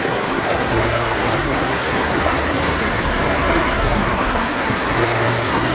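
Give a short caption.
Running water of a stream, a steady rushing hiss.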